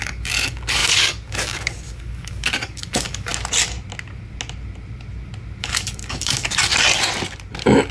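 Hard plastic CGC comic slabs in Mylar bags being handled in a cardboard box: irregular clicks and knocks as the cases tap and slide against each other, with bursts of plastic-bag crinkling.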